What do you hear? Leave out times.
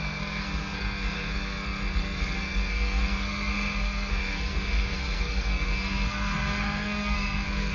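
Snowmobile engine running at cruising speed, heard from the rider's seat.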